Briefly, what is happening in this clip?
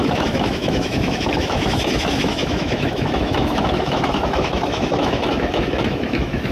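LNER A3 steam locomotive Flying Scotsman passing with its train of coaches.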